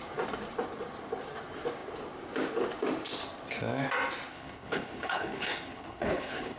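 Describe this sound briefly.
Clicks, knocks and clatter of hard plastic housing parts and a screwdriver on a stone countertop while a robot-vacuum clean base is unscrewed and pried apart. The knocks come irregularly.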